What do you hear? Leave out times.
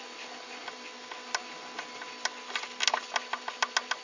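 A steel gouge being honed on a leather strop charged with green polishing compound.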